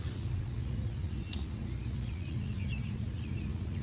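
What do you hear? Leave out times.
Outdoor ambience: a steady low mechanical hum throughout.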